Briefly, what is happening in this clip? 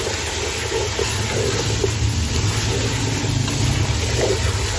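Boiled beef pieces sizzling in oil in a steel pot as a wooden spoon stirs them, with scattered small scrapes and knocks of the spoon against the pot: the meat being fried again (bhuna) with spices.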